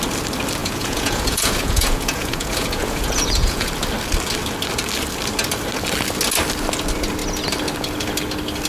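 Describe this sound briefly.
Bicycle riding: about nine sharp clicks and knocks from the bike's parts over a steady rush of road noise.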